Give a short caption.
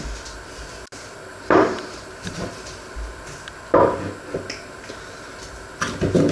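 A ceramic plate and metal cutlery clinking and knocking on a wooden countertop as the dishes are cleared away.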